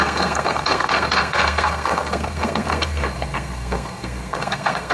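Quick irregular clicks and rattles of bolts and chair parts being handled and fitted, busiest in the first three seconds and thinning out near the end, over a low steady hum.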